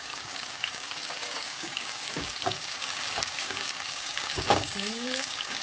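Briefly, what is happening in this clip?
Sausages frying in freshly added cooking oil in a pan, a steady sizzle and crackle that grows slowly louder. A spatula knocks and scrapes against the pan a few times as the sausages are moved.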